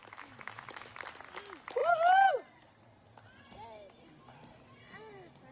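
Small outdoor audience cheering a performer on: a patter of hand claps, then one loud whoop that rises and falls about one and a half seconds in, followed by a few shorter calls and shouts.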